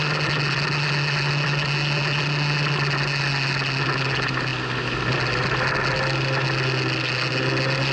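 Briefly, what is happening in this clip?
Motorcycle engine running at road speed, its note rising and falling as the rider works the throttle through the bends, over a steady rush of wind and road noise.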